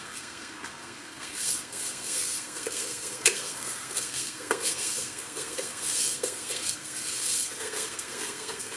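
Pieces of pork fat coated in coarse salt and spices being laid by hand into an enamel pot. The seasoning rustles and scrapes in uneven bursts, and twice a sharp click sounds as a piece or a hand knocks the enamel.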